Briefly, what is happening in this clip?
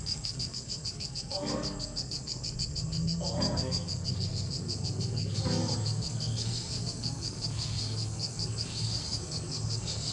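Insects chirping in a fast, steady pulse, with a low hum beneath.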